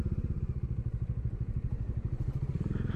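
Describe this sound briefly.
Bajaj Dominar 400's single-cylinder engine running at low revs, a steady rapid pulse of firing strokes.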